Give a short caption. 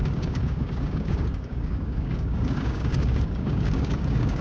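Vehicle driving on a gravel road, heard from inside the cabin: steady engine and tyre rumble with the crackle of loose stones under the tyres.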